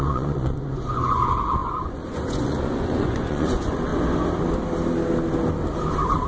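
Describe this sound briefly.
Car engine running under hard driving through an autocross course, heard from inside the cabin. Its tires squeal briefly in about six short bursts as it corners through the cones.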